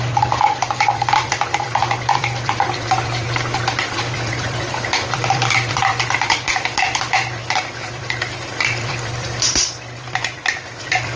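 Metal spoon scraping and tapping inside a plastic grinder jar to push out a thick paste, a run of sharp clicks and scrapes with one louder scrape near the end, over a low sizzle of masala frying in the pan.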